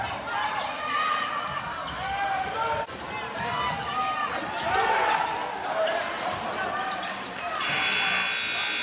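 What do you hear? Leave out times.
Basketball game sound in an arena: many crowd voices and shouts, with a basketball dribbling on the court.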